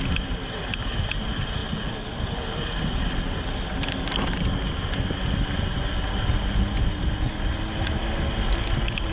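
Wind rushing and buffeting over the microphone of a moving electric bike, as a steady low rumble. A faint steady high whine runs underneath, with a few light clicks.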